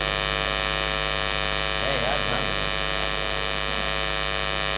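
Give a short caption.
Steady electrical hum and buzz with many overtones, held at one pitch throughout: interference that the uploader puts down to the inverter powering the room's lights.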